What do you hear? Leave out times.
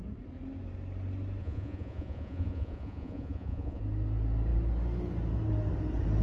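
Alexander Dennis Enviro200 single-deck diesel bus passing close by.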